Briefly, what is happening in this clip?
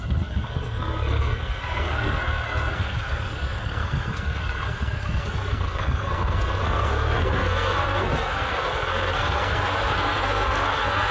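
Kubota M6040 SU tractor's diesel engine running while plowing, a steady low rumble with pitch that wavers up and down.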